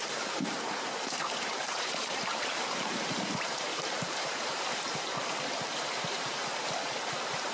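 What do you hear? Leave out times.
Water sloshing and splashing in a plastic gold pan as it is tipped and swirled.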